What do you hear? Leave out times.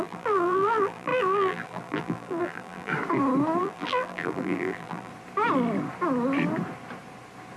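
Young puppy whining and whimpering.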